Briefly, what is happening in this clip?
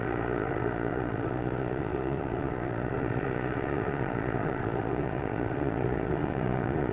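A VIA Rail F40PH-2 diesel locomotive, its EMD two-stroke V16 engine running steadily as the passenger train approaches, growing louder throughout.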